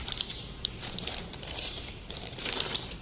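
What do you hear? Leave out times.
Plastic bag around a computer motherboard crinkling and rustling as the board is handled and lifted from its box.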